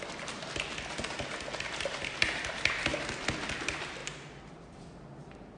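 Four eggs being shaken hard in a plastic Tupperware Quick Shake shaker: a quick run of taps and knocks for about four and a half seconds, then the shaking stops.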